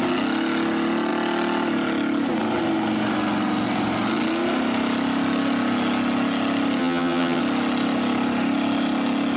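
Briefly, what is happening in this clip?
Big-engined mud bog trucks on paddle tires running hard through a deep mud pit, engines revving continuously with the pitch sagging and climbing again several times as the tires dig and bog in the mud.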